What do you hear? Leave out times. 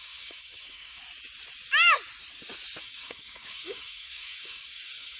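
Compressed air hissing steadily from the hose nozzle of a portable air tank.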